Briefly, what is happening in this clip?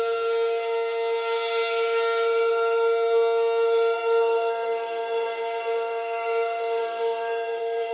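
ACA Cyclone 120 electromechanical outdoor warning siren sounding a loud, steady tone at full pitch.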